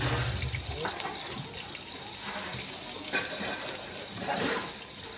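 Hot oil sizzling in woks as bánh xèo are deep-fried, with several brief surges of louder sizzling as filling and batter go into the oil. A low hum stops about half a second in.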